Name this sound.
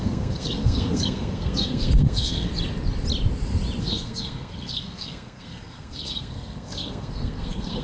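bird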